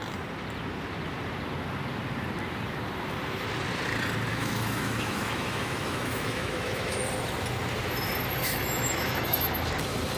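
City bus engine running as the bus pulls in and stops at the kerb, over steady street traffic noise; its low hum grows louder about halfway through as the bus draws alongside.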